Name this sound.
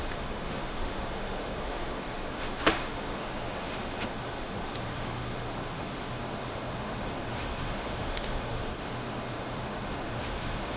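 cricket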